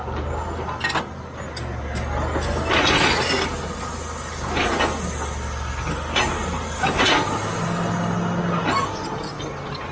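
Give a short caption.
CAT D7G crawler bulldozer's six-cylinder diesel engine running under load, its low drone shifting in pitch as the load changes.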